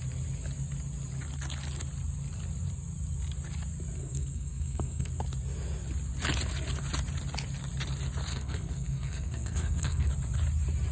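Light rustling and tapping of vine leaves and a hanging gourd being handled, with a sharper cluster of taps about six and a half seconds in. Under it run a steady low rumble and a constant thin high whine.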